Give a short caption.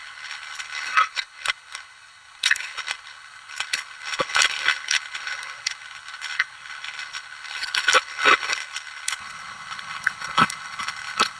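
A wood campfire crackling.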